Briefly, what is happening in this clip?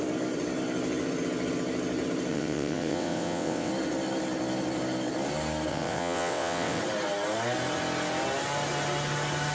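Mini tiller's small petrol engine running, now that a new carburetor has been fitted.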